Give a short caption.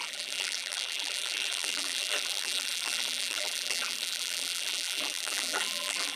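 Sliced onions frying in oil in an aluminium kadai, sizzling steadily as they soften.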